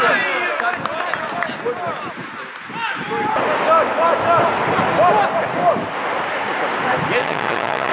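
Several players and coaches shouting to each other across an outdoor football pitch during play, overlapping calls at a distance. The calls ease off briefly around two and a half seconds in, then pick up again.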